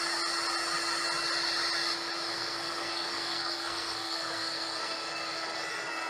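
Electric heat gun blowing hot air, curing freshly printed puff ink on a t-shirt: a steady airy hiss with a constant hum, easing slightly in level about two seconds in.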